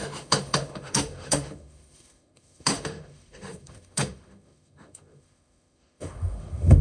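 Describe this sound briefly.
Handling noise: scraping and rubbing with a quick run of clicks and knocks, sparser single knocks.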